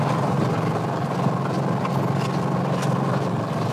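A boat's engine idling steadily with a low hum and a few faint ticks.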